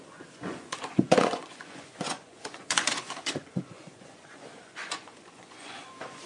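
Irregular clicks and knocks of plastic toy figures being handled and set down on a plastic playset.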